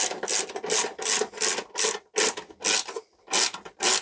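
Hand file rasping back and forth on the aluminium diamond-plate panel, about three strokes a second, with a short pause a little past three seconds in.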